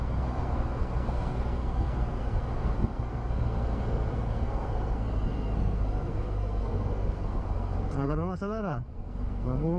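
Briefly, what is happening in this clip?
BMW R1250 GS Adventure's 1254 cc boxer twin running steadily at highway cruising speed, heard from the rider's seat under heavy wind rush.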